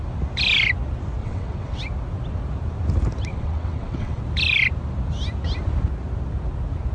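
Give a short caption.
House sparrow chirping: short single chirps that fall in pitch.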